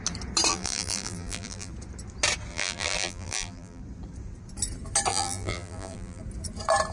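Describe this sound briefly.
A steel ladle and a stainless-steel lunch box clinking and scraping against a metal pot as cooked biryani is scooped and packed. The taps are scattered and sharp.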